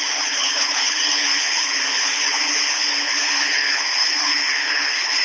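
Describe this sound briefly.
Dense night chorus of calling frogs and insects: a steady high-pitched drone over a lower pulsing hum, unbroken throughout.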